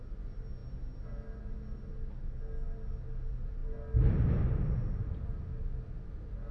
Berlin Bürknerstr., backyard window - backyard ambience /w bells
backyard ambience, churchbells, a few firecrackers
(raspberry Pi Zero + IQaudio Zero + 2x PUI AOM 5024)
Berlin, Germany, 31 December